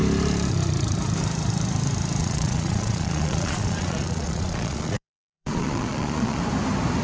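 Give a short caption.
Steady road traffic noise.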